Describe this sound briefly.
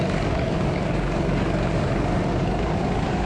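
6.5 hp kart engine at race pace, heard close up from onboard. Its pitch rises and falls continuously as the throttle is worked around the lap.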